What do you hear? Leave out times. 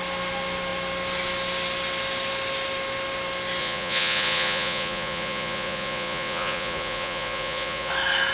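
Steady electrical hum and hiss of an old video recording.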